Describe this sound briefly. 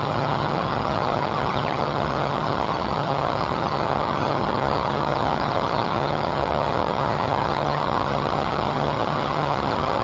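Steady outdoor background hiss with no clear single source.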